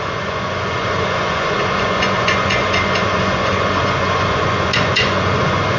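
Steady hum of a Multipro INA 125A IGBT inverter welder's cooling fan running, with a faint steady whine. A few light ticks come in the middle, and two sharp clicks close together near the end.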